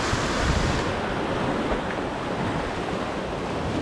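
Sea surf washing and breaking against rocks, with wind buffeting the microphone in gusts.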